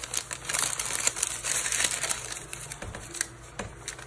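Paper crinkling and rustling in irregular short crackles as a Maltese puppy pushes and noses at a paper bag and newspaper.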